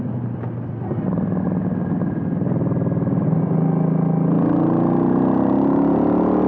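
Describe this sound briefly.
Suzuki VL800 Volusia's 805 cc V-twin running under way, its exhaust note sliding down and up with the throttle.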